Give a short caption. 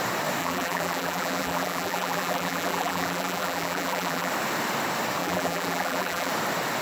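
Rocky creek rushing over boulders and small rapids: a steady, even rush of water.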